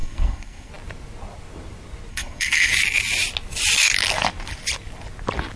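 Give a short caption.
Mouth sucking the filling out of a balloon-skinned bubble jelly ball through a small opening in its skin.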